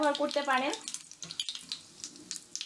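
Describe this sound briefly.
Whole spice seeds and dried red chillies sizzling in hot oil, a dense crackle of small pops, while a spatula stirs them in the pan: the tempering of spices for a pickle.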